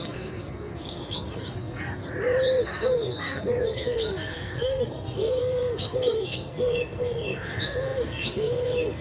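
Garden birdsong: small birds chirping and singing high and fast throughout, with a pigeon cooing a low phrase over and over from about two and a half seconds in.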